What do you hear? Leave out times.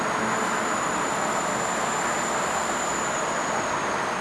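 Steady noisy rumble of airport and road traffic.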